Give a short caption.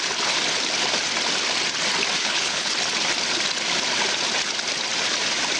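Small woodland stream running steadily, the water splashing down a little cascade over rocks and a fallen branch.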